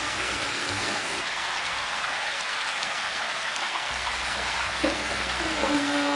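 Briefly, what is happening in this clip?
Steady, even hiss, rain-like, running throughout.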